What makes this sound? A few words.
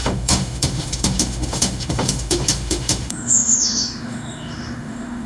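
cat paws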